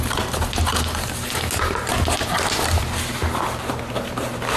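Cardboard shipping box being opened and handled by hand: flaps and panels rustling and scraping, with many scattered crackles and small taps.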